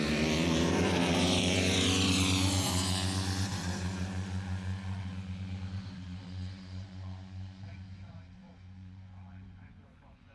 Silverstone Circuit, Towcester, UK - british motorcycle grand prix 2021 ... moto three ...
moto three free practice three ... copse corner ... dap 4060s to Zoom H5 ...
England, United Kingdom